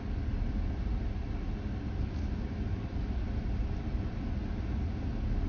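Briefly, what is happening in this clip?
Vehicle driving on an unpaved road, heard from inside the cab: a steady low rumble of tyre and engine noise.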